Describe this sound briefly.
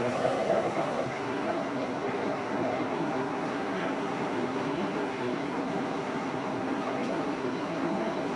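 Steady city traffic noise around a double-decker diesel bus idling at a stop.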